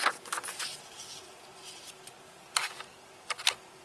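A sheet of paper being shifted and held by hand: a handful of short rustles and crinkles, clustered in the first second and again near the end, over a faint steady hum.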